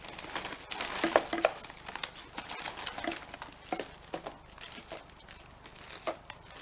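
Plastic wrapper of a cookie package crinkling in the hands as it is opened, in irregular bursts with a few sharper crackles.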